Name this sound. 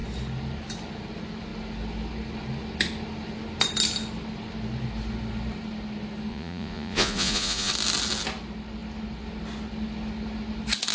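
metal clinking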